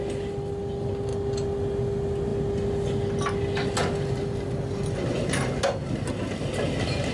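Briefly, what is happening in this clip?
Trawler deck machinery running while the trawl net is worked over the deck.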